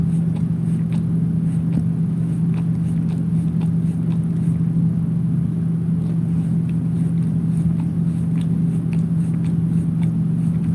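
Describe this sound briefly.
Bernese mountain dog gnawing on a chew bone close to the microphone: scattered clicks and scrapes of teeth on the chew.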